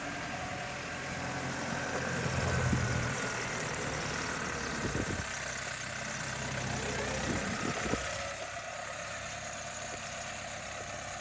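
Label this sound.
tractor engine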